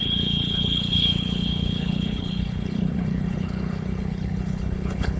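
A high, steady animal call lasting about three and a half seconds, fading out midway, over a low steady rumble.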